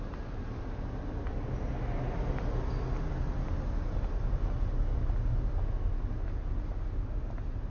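City street traffic: a steady low rumble of motor vehicles, swelling about halfway through as a vehicle passes close and then easing off.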